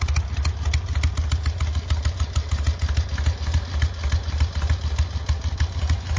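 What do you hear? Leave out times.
Harley-Davidson XLH1000 Ironhead V-twin engine idling steadily, with a rapid, even exhaust pulse.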